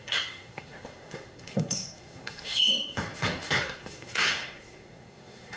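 Metal cam caps and bolts from a Honda B-series cylinder head clinking and knocking as they are worked off and set down, a few clinks ringing briefly. The loudest knock comes about four seconds in.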